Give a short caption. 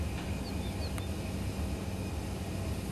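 Steam tank locomotive (GNR N2 0-6-2T No. 1744) standing with steam hissing steadily, with a few light clanks.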